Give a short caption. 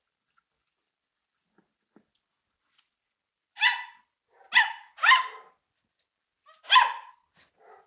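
Samoyed puppy barking in short, high yaps.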